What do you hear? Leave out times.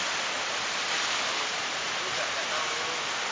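Ocean surf breaking and washing onto the beach: a steady rush of waves, with faint distant voices underneath.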